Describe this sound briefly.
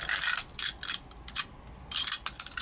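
Small die-cast metal toy ambulances clicking and clinking against each other as they are picked up and handled out of a cardboard box: a long run of irregular sharp taps.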